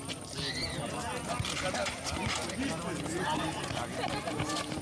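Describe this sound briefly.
Indistinct shouting and calls from futsal players and onlookers on an outdoor court, with a handful of sharp thuds from the ball being kicked on the asphalt.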